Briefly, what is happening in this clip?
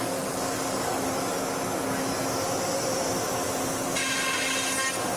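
Freedom Patriot CNC router's spindle running with a steady whine.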